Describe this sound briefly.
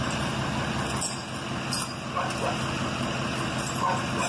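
Pickup truck engine idling steadily with a low hum.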